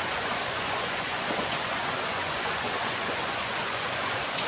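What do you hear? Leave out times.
Steady rain falling, an even unbroken hiss.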